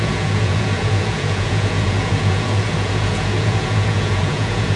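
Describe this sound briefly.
Steady low hum with an even hiss, the unchanging drone of a running fan or motor.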